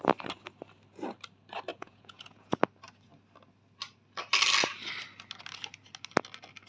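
Small plastic clicks and taps from hands working the drive belt back onto the laser distance sensor (LDS) turret and pulley of an Ecovacs Deebot Ozmo 950 robot vacuum, with a brief scraping rustle about four and a half seconds in.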